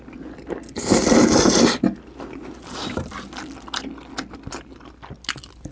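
A long, loud slurp of noodles about half a second in, then wet chewing and lip-smacking. A wooden spoon clicks and scrapes in a metal pan as it scoops spicy fried rice.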